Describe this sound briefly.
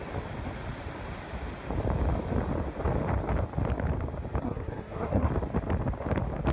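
Heavy wind buffeting the microphone, with a passing freight train's rumble underneath it.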